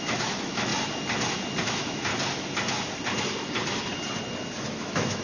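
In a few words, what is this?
bag-making machine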